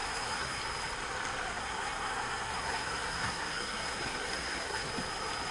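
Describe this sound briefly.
Steady underwater background noise heard through a submerged camera, a constant hiss and rumble with a faint high whine and a few scattered soft ticks.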